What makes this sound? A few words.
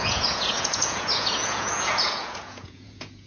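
birds, knife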